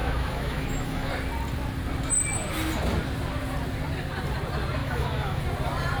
Walking through the market, From the outdoor market into the indoor market, Traffic sound, Many motorcycles
Taichung City, Taiwan